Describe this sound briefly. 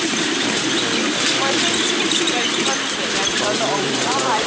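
Miniature railway train running along its track, heard from a passenger car as a steady, unbroken running noise, with faint voices in it.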